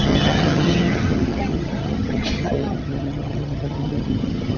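Street traffic: motor scooters and cars running past, with a steady engine rumble and voices mixed in.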